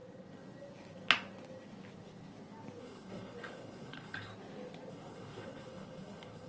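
Metal tweezers set down on a tabletop with one sharp click about a second in, followed by faint handling noise and a few small ticks as the speaker's plastic end cap is gripped.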